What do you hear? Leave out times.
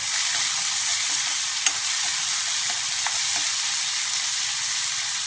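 Chopped tomato and onion sizzling in hot oil in a kadai while a spatula stirs them, with light scrapes and taps of the spatula on the pan.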